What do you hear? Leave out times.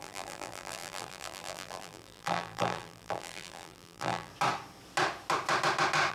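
Hand scrubbing and rubbing along the rim of a top-load washer's inner tub, loosening dried lint and dust.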